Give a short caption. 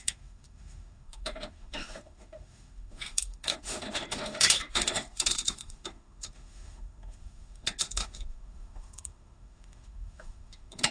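Irregular metallic clicks and clinks of steel tooling and a stamped AK receiver being handled and set into a riveting jig on a shop press, over a steady low hum.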